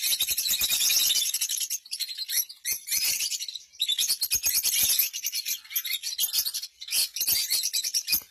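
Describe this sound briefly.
A flock of lovebirds chattering and screeching loudly in rapid, high-pitched bursts, with a few short pauses.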